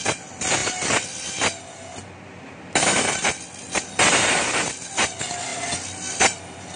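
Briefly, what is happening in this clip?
Bamboo satay-skewer slicing and planing machine running: a steady motor hum.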